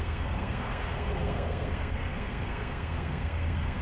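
A vehicle engine idling, a steady low hum under a faint hiss.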